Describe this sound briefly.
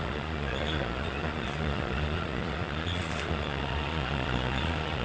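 Keikyu New 1000 series electric train running, heard from inside: steady rumble of the wheels on the rails and running gear.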